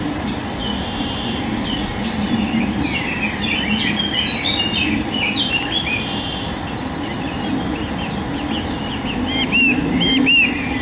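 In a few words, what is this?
songbird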